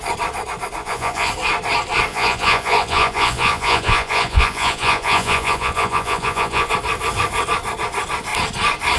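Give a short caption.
Steel chisel in a Sharp Skate honing jig being stroked back and forth on a flat sharpening stone.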